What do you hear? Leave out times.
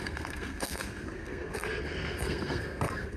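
Footsteps on dry leaf litter and twigs, with a few sharp separate snaps and crackles.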